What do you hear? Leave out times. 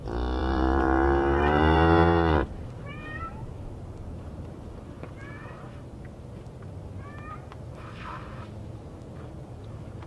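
Cattle mooing.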